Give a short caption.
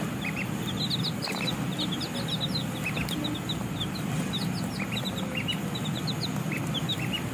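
Baby chicks peeping: many short, high cheeps scattered throughout, over a steady low hum.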